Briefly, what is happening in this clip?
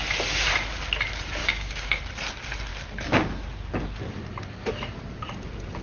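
Scattered clicks and knocks of logs and sticks being handled at an open wood fire.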